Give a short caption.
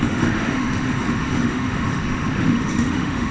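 Electric train running at speed, heard from inside behind the driver's cab: a steady rumble of wheels on rail with a faint steady whine and a few scattered clicks.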